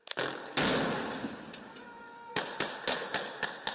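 A stun grenade goes off with one loud blast and a long decaying tail, followed by a quick string of about seven sharp gunshots in the last second and a half.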